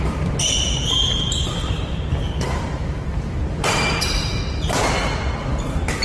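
Badminton rally: rackets hitting the shuttlecock with a sharp crack every second or so, and short high squeaks of shoes on the wooden court floor between hits, in a large sports hall.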